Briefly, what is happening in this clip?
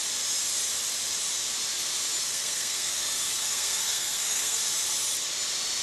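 DeWalt compact jobsite table saw switched on, running with a steady high hissing whine while a board is ripped lengthwise against the fence.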